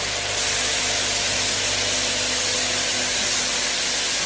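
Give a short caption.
Syringe assembly machine running: a steady mechanical hiss and hum.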